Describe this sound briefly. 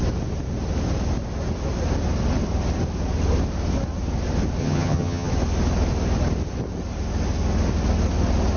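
Wind buffeting the microphone aboard a moving river tour boat, over a steady low drone from the boat and its passage through the water.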